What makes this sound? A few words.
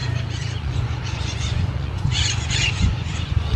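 birds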